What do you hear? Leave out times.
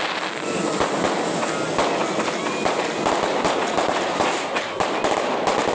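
Fireworks going off.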